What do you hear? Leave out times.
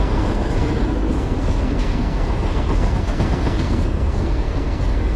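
Freight cars of a CSX manifest train rolling past: a steady, loud rumble with the wheels clacking over the rail joints.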